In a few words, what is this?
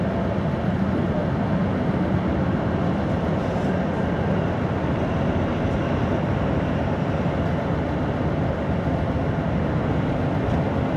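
jet airliner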